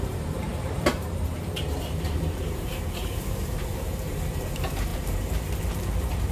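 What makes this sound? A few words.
cutlery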